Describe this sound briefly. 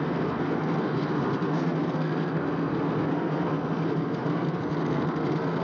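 Cabin noise of an airliner in flight.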